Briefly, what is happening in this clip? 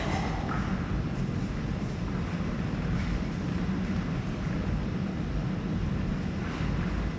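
Steady low rumbling background noise, with a few brief scuffs or sharp sounds.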